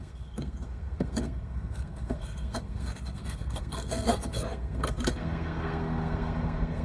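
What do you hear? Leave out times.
Pliers clicking and scraping against a metal hose clamp and fuel pump bracket while the feed hose is worked off an in-tank fuel pump, in short irregular clicks and rasps.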